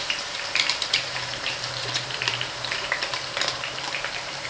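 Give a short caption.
Hot cooking oil sizzling in a pot, with many sharp crackles as a pounded paste is dropped in and stirred.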